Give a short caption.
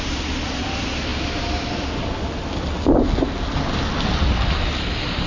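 Outdoor city ambience.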